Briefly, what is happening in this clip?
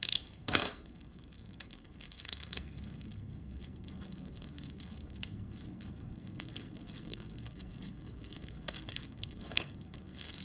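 Clear plastic shrink-wrap being torn and peeled off a deck of cards, crinkling.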